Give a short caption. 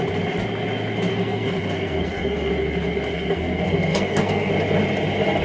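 Electric potato peeling machine running, its motor whirring with a steady whine while potatoes churn against the abrasive drum inside.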